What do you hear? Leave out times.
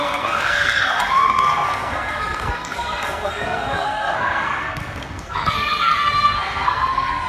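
Basketball game on an indoor hardwood court: a ball bouncing, with players and spectators shouting and cheering throughout.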